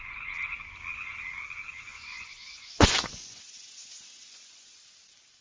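A dense chorus of frogs croaking, ended about two and a half seconds in by one sharp, loud crack, the loudest sound here, whose hiss fades away over the next two seconds.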